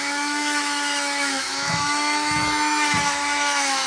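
Corded Dremel rotary tool with a grinding stone running at a steady whine while grinding a dog's nails. Its pitch dips slightly about one and a half seconds in and again near the end.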